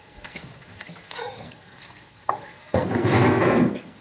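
Light clinks of a pot and utensils, then about three seconds in a sudden rush lasting about a second as rice is tipped into a pot of boiling water.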